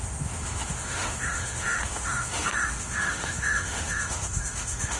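A bird calling again and again with short, arched chirps, often in pairs, over a steady high buzz of insects.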